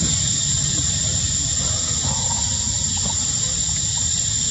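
Steady high-pitched drone of forest insects, with a low rumble underneath.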